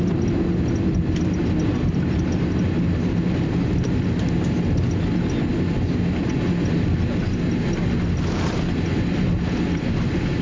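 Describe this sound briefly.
Steady low rumble inside the cabin of a Boeing 787-8 airliner rolling out along the runway just after landing, with its spoilers raised. The engine and rolling noise carry a constant low hum.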